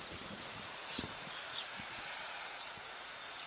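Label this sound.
cricket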